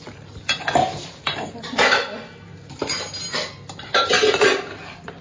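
Metal spoon scraping and knocking against a cooking pot as marinated prawns are stirred into fried masala, in a few irregular clattering strokes.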